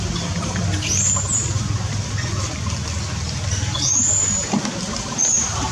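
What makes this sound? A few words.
animal call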